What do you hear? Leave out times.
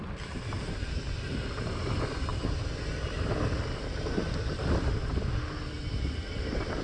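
Wind rushing over the camera microphone while a Trek Farley 9.6 fatbike rolls along a dirt singletrack, its wide tyres giving a steady rolling rumble, with a few short clicks and knocks from bumps in the trail.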